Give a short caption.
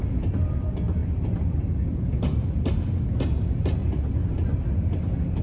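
Empty Herzog ballast hopper cars of a freight train rolling past. A steady low rumble of wheels on rail, with frequent sharp clicks and clanks.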